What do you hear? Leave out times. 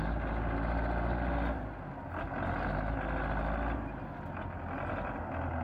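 Belarus MTZ-510 tractor's diesel engine revving in repeated loud surges under heavy load as the tractor strains, rear wheels dug into soft mud and sand, to pull a stuck loaded trolley.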